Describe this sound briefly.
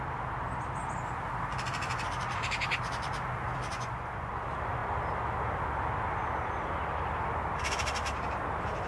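Eurasian magpies chattering.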